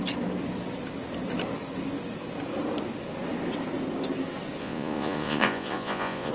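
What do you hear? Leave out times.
Metalwork with a welding clamp and steel tubes.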